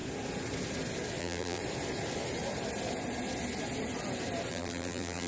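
Airport engine noise: a steady, even engine sound that swells in and then holds level, with a thin high whine running above it.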